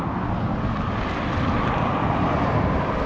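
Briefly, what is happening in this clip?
A car approaching on the road, its tyre and engine noise growing steadily louder.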